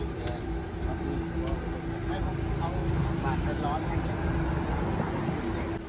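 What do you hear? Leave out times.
Street-food grill stall ambience: a steady low rumble with voices in the background.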